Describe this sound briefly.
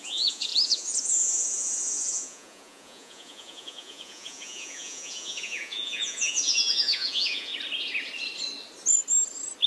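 Birds chirping and calling, with many short notes sliding up and down in pitch.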